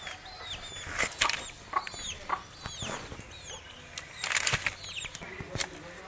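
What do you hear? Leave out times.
Chickens calling in many short, falling chirps and clucks, with several sharp clicks and knocks from the metal starter motor being handled.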